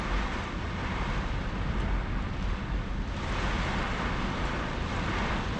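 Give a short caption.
Heavy thunderstorm rain pelting a moving car's windshield and body, heard from inside the cabin with wind buffeting.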